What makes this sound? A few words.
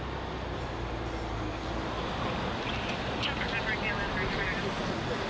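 traffic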